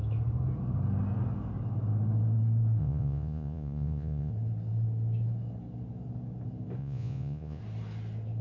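A low, pitched mechanical rumble, like an engine running, swells to its loudest about two seconds in and then settles to a steadier drone. Faint scratching and handling sounds come from a pencil working on card stock.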